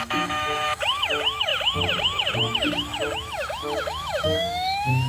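Emergency siren in ambulance style: a fast yelp of quick repeating pitch sweeps, changing near the end to a slower rising wail.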